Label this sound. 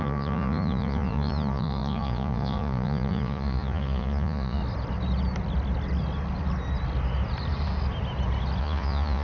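aircraft engine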